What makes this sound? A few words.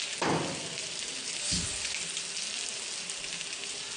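frying pan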